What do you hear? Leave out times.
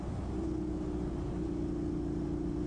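Motorcycle engine running under way on a dirt trail, holding a steady note that changes pitch several times as throttle and gears change.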